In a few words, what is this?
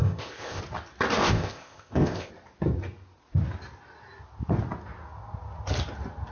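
thuds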